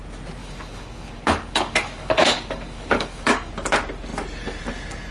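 A quick run of sharp clicks and knocks, about eight of them over two and a half seconds, starting about a second in: small hard objects being handled and set down by hand.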